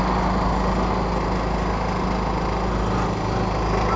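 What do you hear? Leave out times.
Wind rumbling on a helmet-mounted GoPro's microphone, with a steady low mechanical hum underneath and a few light knocks.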